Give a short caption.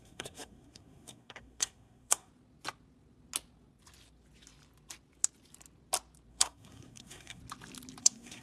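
Pink slime mixed with foam beads being poked, stretched and squished by hand.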